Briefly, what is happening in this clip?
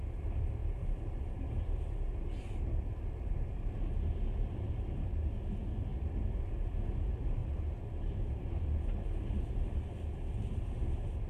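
Train running at speed, heard from inside the carriage as a steady low rumble.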